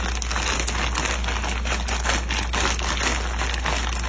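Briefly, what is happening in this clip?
Ziploc plastic bag crinkling and crackling as it is worked by hand to mix boneless chicken feet with a black bean sauce marinade inside. The crackle is dense and irregular.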